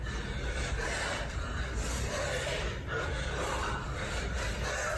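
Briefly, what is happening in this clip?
A kettlebell lifter's hard breathing under effort.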